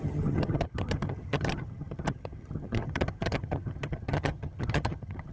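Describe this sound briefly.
Wind blowing over the phone's microphone from a moving vehicle.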